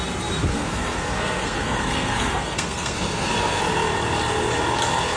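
Steady roadside traffic noise with background voices, and a single sharp knock about half a second in.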